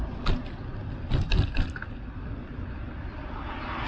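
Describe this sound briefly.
Two motor vehicles passing close by, one after the other.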